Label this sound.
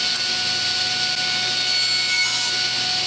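table saw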